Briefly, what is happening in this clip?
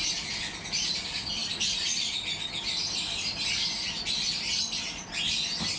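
Masked (personata) lovebirds chattering and squawking, a constant high-pitched stream of calls with no pauses.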